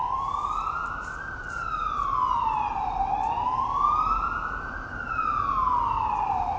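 Siren wailing, its pitch gliding slowly up and down in a cycle of about four seconds.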